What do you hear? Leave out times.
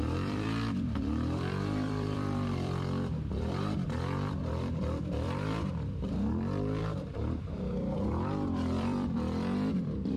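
ATV engine being ridden hard.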